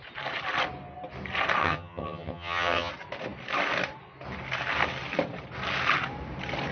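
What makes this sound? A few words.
trowel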